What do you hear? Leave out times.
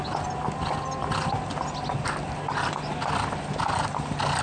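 Horse cantering on a sand arena surface.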